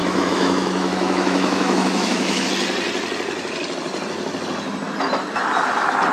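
Heavily loaded Scania tractor-trailer truck driving past, its diesel engine running with a steady drone over the rumble of tyres and trailer. The sound changes abruptly about five and a half seconds in.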